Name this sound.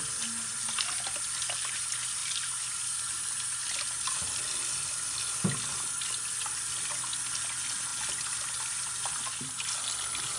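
water tap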